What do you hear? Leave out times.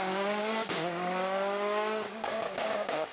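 Several hill-climb race cars, one after another, their engines revving hard and dropping back between gear changes.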